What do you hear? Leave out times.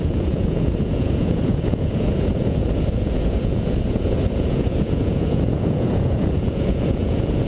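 Motorcycle riding along at a steady speed, heard from a camera mounted on the bike: a steady low rumble of engine and wind on the microphone.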